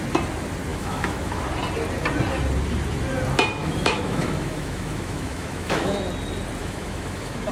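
A long-handled metal ladle stirring a large pot of chicken curry over a wood fire, knocking sharply against the pot about six times at uneven intervals, over a steady sizzle.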